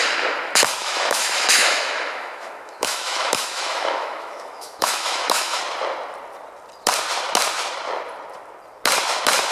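Pistol shots fired in quick double taps, pairs about half a second apart with a new pair every two seconds or so, a few in threes, each shot trailing off in a ringing echo.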